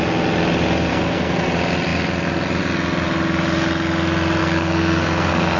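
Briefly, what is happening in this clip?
Small single-engine floatplane at full power on its takeoff run across the water.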